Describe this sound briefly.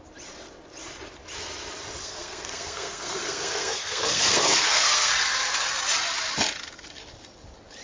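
Arrma Kraton 8S RC monster truck driving, its brushless electric motor whining.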